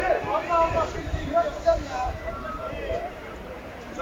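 Distant voices of people shouting and talking across a near-empty football stadium, with a low rumble underneath.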